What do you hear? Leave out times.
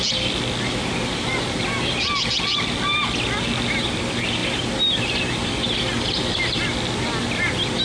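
Wild birds calling and chirping.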